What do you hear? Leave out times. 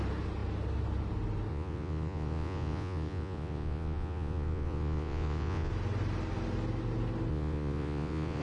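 Truck engine running steadily while driving, heard from inside the cab, with tyre and road noise over a rough gravel road.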